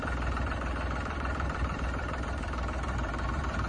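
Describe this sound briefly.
An engine running steadily with a deep hum.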